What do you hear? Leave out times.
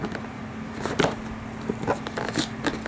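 Packing tape and cardboard of a mailing box being slit and torn open: irregular scratchy rips and crinkles.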